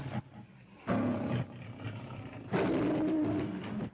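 Lion roaring in a series of long, rough roars. One trails off in the first half-second, another starts about a second in, and a third, loud one runs from near three seconds to the end.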